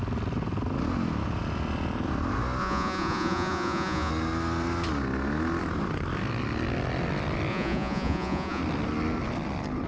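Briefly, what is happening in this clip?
Motocross dirt bike engines racing, heard from the rider's onboard helmet camera: the engine revs rise and fall again and again through the gears, with other bikes in the pack nearby.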